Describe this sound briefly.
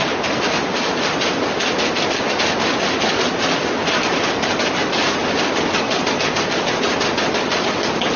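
Wet, soapy hands patting and pressing a damp wool felt heart on bubble wrap.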